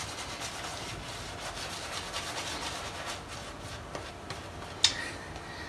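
Horse hair shaving brush scrubbing lather into a beard: a soft, steady rubbing. A single sharp click a little past four and a half seconds in.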